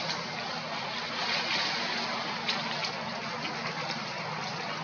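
Steady outdoor background noise: an even hiss with a low steady hum underneath and a few faint clicks.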